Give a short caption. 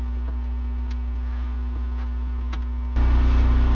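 Wood-Mizer LT15 Wide bandsaw mill's engine idling steadily with a low drone between cuts.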